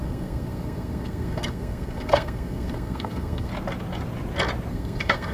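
A spotted dove moving about inside a wire cage: a few faint, irregular taps and clicks, the loudest about two seconds in.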